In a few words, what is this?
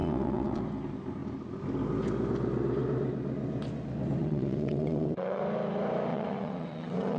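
car exhaust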